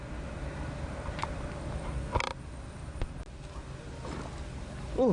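Steady low outdoor rumble with a few light clicks, one sharper click about two and a half seconds in. A man's brief 'uh, oh' near the end.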